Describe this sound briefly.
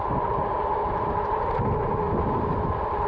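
RadRover fat-tire electric bike riding along with a steady high whine from the moving bike, under wind gusting on the microphone.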